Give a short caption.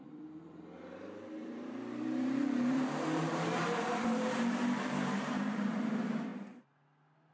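Renault Clio 182's 2.0-litre four-cylinder engine accelerating hard through the gears, its pitch climbing in steps, with loud intake noise from an open cone-filter induction kit.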